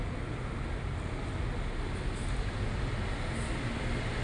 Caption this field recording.
MRT station, On the platform waiting, (Sound and Taiwan -Taiwan SoundMap project/SoundMap20121129-13), Binaural recordings, Sony PCM D50 + Soundman OKM II